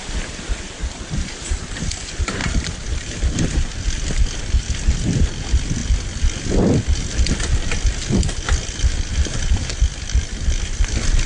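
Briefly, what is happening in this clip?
Mountain bike riding down a rough dirt forest singletrack: a steady rumble of the tyres on the trail with frequent knocks and rattles as it runs over bumps.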